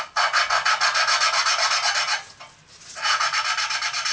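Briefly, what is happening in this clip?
Engine valve being lapped into its seat with abrasive lapping paste in a Briggs & Stratton engine block.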